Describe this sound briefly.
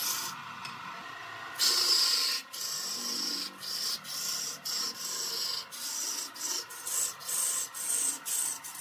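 Long-handled turning tool cutting into a wooden spindle spinning on a lathe: a continuous rasping scrape that pulses in loudness as the tool bites and eases off, throwing a stream of shavings.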